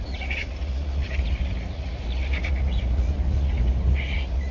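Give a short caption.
Vultures squabbling.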